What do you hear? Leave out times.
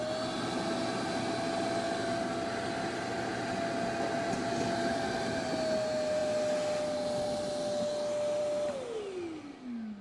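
Stealth ECV05P1 5-gallon wet/dry shop vacuum running, its hose sucking water out of a bucket.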